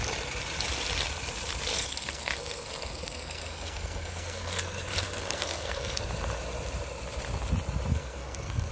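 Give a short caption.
Live-steam garden-railway model locomotives running with their trains along the track: a steady low rumble with occasional sharp clicks.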